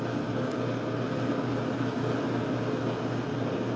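Steady low mechanical hum under an even hiss, with a faint regular pulsing in the hum.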